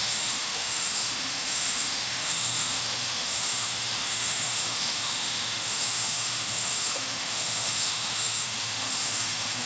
Costa Rica 4 - Waterfall Stream Insects
ambiance, costa-rica, summer, central-america, stream, field-recording, waterfall, insects, nature